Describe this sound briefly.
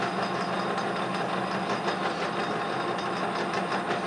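Clausing 6903 metal lathe running at a steady speed with a steady hum.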